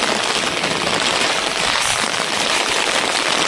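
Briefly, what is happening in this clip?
Steady heavy rain from an approaching typhoon, an even hiss picked up by a smartphone's built-in microphone.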